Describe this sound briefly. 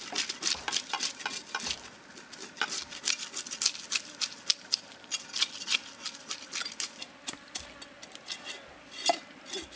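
Cleaver blade scraping scales off a fish on a wooden chopping block.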